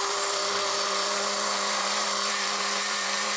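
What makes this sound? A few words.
drill sharpener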